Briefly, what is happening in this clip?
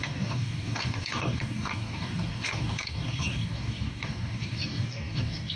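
Metal clicks and knocks of a new brake pad being pushed and worked into a disc brake caliper by hand.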